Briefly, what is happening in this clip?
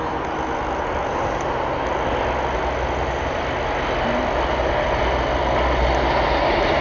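Class 221 Super Voyager diesel-electric multiple unit approaching and passing at speed.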